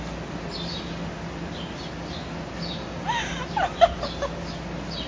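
A woman laughs in a short burst about three and a half seconds in, over small high bird chirps that repeat every half second or so and a steady low hum.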